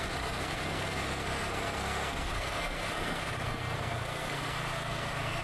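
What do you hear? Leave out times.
Motorcycle engine running as the bike rides along, heard from on board with wind noise, its pitch shifting a few times with speed, and traffic including trucks going past.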